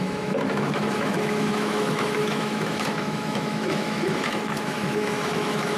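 HP LaserJet Pro 3001dw laser printer running a print job: a steady whir of its motors and rollers, with scattered sharp clicks as a sheet feeds through and comes out into the output tray.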